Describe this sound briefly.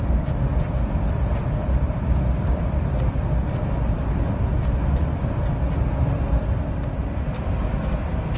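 Steady low rumble and rush of a CRH high-speed train running at speed, heard from inside the passenger cabin.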